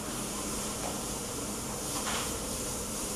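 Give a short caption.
High-frequency plastic welding press with auto conveyor running: a steady low hum under loud, even machine noise.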